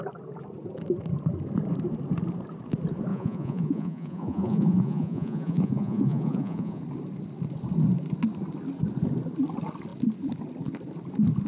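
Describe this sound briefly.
Muffled underwater sound picked up by a submerged microphone: a low, churning rumble of water moving around it, swelling and fading irregularly, with a faint steady high tone behind it.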